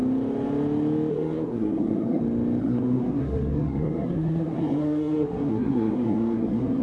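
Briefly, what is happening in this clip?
Volkswagen Golf 6 GTD's 2.0-litre turbodiesel under full acceleration, heard inside the cabin.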